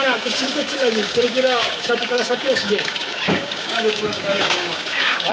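A man talking over a steady rushing background noise, with a single short knock just before three and a half seconds in.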